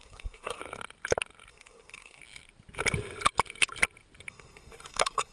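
Underwater sound of a scuba diver's exhaled bubbles gurgling in bursts, with many sharp clicks in between.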